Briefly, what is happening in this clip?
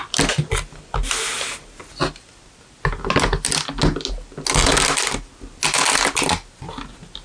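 LEGO plastic bricks and plates being handled and pressed together: a long run of irregular clicks, snaps and rattles of hard plastic.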